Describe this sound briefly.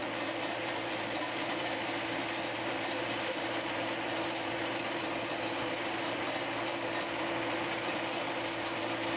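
Hydraulically driven rotary ice cutter on an MTZ-82.1 tractor chipping at road ice: a steady, dense mechanical clatter and grinding that keeps on without a break.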